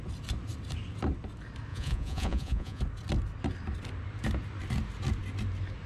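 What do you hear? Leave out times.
Knife blade scraping the scales off a small barracuda on a plastic cutting board: a quick, irregular run of rasping scrapes and clicks as the scales come away.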